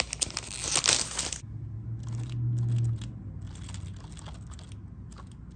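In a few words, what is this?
plastic packaging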